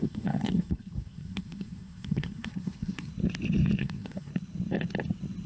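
Muffled underwater sound picked up by a submerged camera: a low rumble of moving water, broken by scattered sharp clicks and ticks, with a few louder knocks about midway.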